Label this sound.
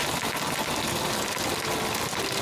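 frying food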